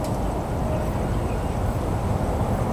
三湖村, Xihu Township - Near the high speed railway
Near the high speed railway, There is a sound from the highway, Police car sound, Dog sounds, High-speed railway train passing through, Bird call, Zoom H2n MS+XY
Xihu Township, 119縣道, 19 September 2017